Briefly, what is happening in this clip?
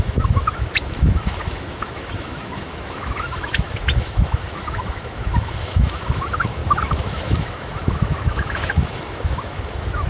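A flock of heritage turkeys calling, with many short scattered calls overlapping.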